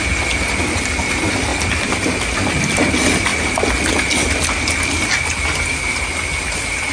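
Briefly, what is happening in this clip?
Pigs eating pellet feed off a concrete floor.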